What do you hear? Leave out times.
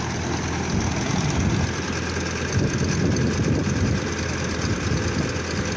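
Farm tractor's diesel engine running steadily under load while it drives a PTO-powered mini round baler through straw.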